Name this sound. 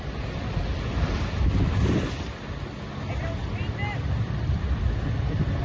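boat horn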